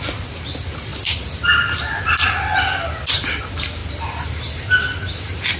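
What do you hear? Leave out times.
Scattered light clicks and cracks of cooked crab shells being picked apart by hand, with faint bird chirps.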